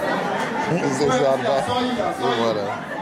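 Speech only: a man talking into a microphone in a large hall, with chatter alongside.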